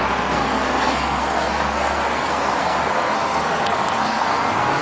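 Steady outdoor background noise, with a faint low hum that fades out about three seconds in and a few faint ticks.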